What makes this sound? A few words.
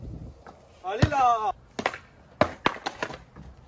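skateboard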